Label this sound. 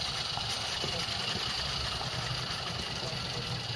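model steam train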